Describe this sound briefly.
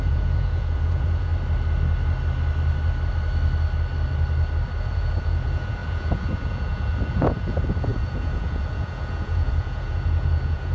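EMD two-stroke diesel locomotives idling.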